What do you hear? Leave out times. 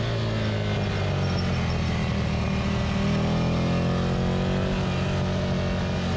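Ducati Monster 659's air-cooled L-twin engine heard from on board while lapping a track.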